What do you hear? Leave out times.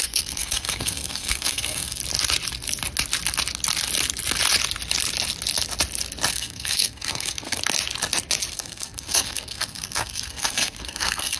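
Seeds being thumbed out of a dried sunflower head: a continuous, irregular crackling and rustling as the seeds break loose from the dry head.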